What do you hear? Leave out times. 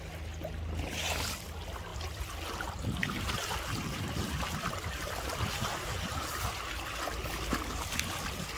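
Water rushing and splashing against an inflatable kayak moving through fast current.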